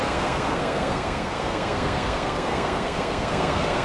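Fast river current rushing and churning around boulders: a steady, loud wash of water noise.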